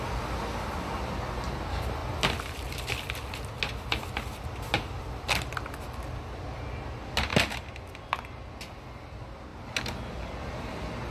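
Handling noise from a phone camera and items on a plastic food tray and tabletop: scattered sharp clicks and knocks, the loudest about three-quarters of the way through, over a steady low background hum.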